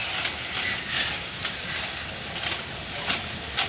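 Narrow-gauge steam locomotive JŽ 83-052 moving slowly with its train: a steady rumble of the locomotive and rolling stock, with short hissing beats about twice a second.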